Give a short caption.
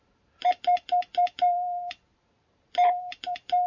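Shortwave receiver hissing on a narrow CW passband, with faint Morse code from other stations coming through.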